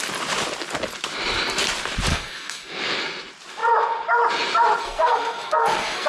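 Hunting hounds barking steadily at a tree, about two barks a second, starting about four seconds in: the chop of dogs that have treed their quarry. Before the barking, brush rustles and twigs snap underfoot as someone pushes through thick undergrowth.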